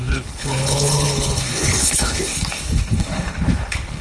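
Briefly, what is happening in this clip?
A vehicle engine idles steadily, growing louder.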